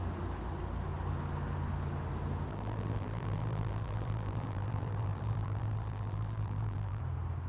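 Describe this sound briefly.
Road traffic.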